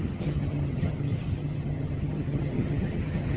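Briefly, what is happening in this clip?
Container freight train's wagons rolling past close by, a steady deep rumble of steel wheels on the rails with clatter over the track.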